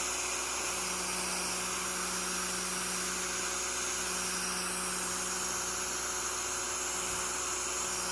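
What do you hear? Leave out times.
Pressure washer running steadily, its water jet hissing as it blasts dirt off a plastic canoe hull, with a faint steady hum under the spray.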